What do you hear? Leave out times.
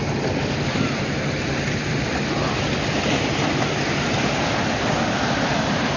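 Small sea waves washing and lapping steadily against a rocky riprap shoreline.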